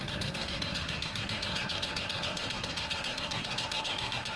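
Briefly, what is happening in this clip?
The two small stepper motors of a mini drawing laser projector chattering rapidly as they swing the beam to trace patterns, over a steady whine.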